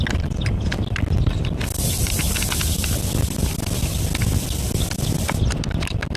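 Hands working a PVC saddle clamp and its fittings on a buried water main: scattered small clicks and knocks of plastic and metal over a low steady rumble. A hiss starts abruptly about two seconds in and stops about five and a half seconds in.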